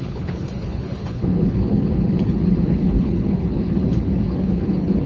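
Steady low rumble of an Airbus A320 cabin parked at the gate, getting louder about a second in, with a few sharp clicks through it.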